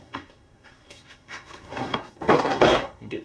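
Hard plastic organizer bins knocking and scraping against a plastic tool box as they are lifted out and set down. There are a few knocks about a second in, then a busier run of clatter.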